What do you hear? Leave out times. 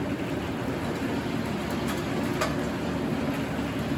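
Circular sawmill running: the steady rumble of the headsaw and the log carriage moving on its track.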